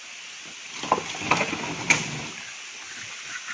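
Working elephant shifting a felled log with its trunk and foot: a burst of knocks and scrapes from about half a second in, with a few sharp clicks, then fainter knocks near the end.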